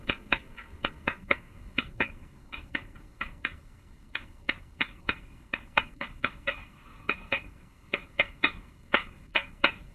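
A mallet tapping at the ball bearing in an old Royal Enfield Bullet's cast alloy crankcase cover, seating it in its housing. The taps come as dozens of light, sharp knocks, unevenly spaced and often in quick pairs, about three a second.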